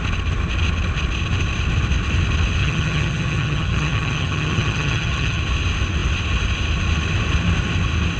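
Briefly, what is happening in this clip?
Suzuki Bandit 1250S motorcycle cruising at a steady speed. Wind noise buffets the microphone over the steady running of the inline-four engine, with no rise or fall in revs.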